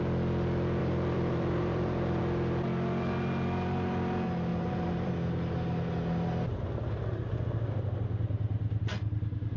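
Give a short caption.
Vehicle engine running under way on a dirt road.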